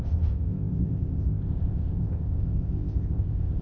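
Steady low rumble inside the Setsugekka tourist train's diesel railcar, with a faint even hum over it. There are a couple of light ticks right at the start.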